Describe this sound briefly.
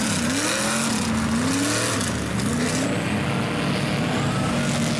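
Mud truck engine running hard at high revs.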